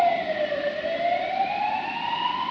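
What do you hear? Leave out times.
Emergency vehicle siren wailing.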